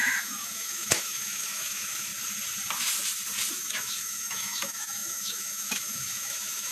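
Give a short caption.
Pointed gourd and potato curry simmering and sizzling in a wok, with a steady hiss. A metal spatula stirs through it and now and then scrapes or clicks against the pan.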